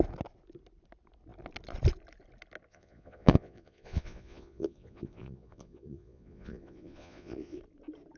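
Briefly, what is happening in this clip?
Muffled underwater sound heard through a waterproof action-camera housing held below the surface.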